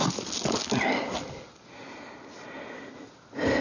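Short rustling and scraping handling noises in the first second and a half, then a faint lull.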